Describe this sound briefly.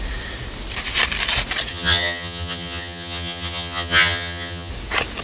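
Hand trowel scraping and chipping at hard-packed dirt, in irregular scrapes and sharp clicks of grit and gravel.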